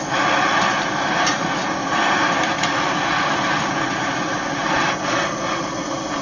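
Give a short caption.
Handheld gas torch burning with a steady, loud hiss.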